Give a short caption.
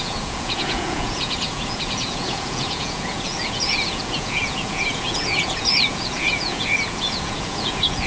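Small birds singing and chirping over a steady outdoor background hiss.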